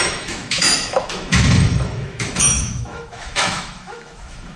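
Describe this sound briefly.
Irregular knocks, clunks and clatter of tools and parts being handled while a vehicle's hoses are checked.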